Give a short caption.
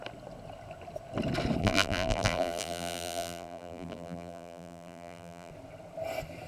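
Scuba diver breathing through a regulator, recorded underwater.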